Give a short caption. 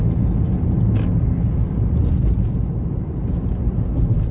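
Steady low rumble of a moving car heard from inside the cabin: engine and tyre noise while driving along a city street.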